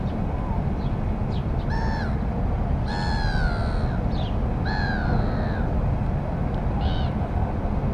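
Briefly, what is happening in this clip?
Birds calling over a steady low rumble.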